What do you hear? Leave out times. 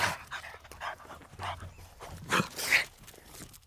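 A dog sniffing the ground: quick runs of short, breathy sniffs, broken by brief pauses.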